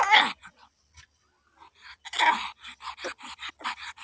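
Week-old puppies whimpering and squeaking: a loud wavering cry at the start, another cry about two and a half seconds in, and a string of short squeaks around them.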